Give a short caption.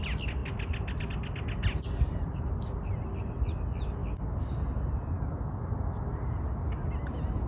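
Birds calling in the background.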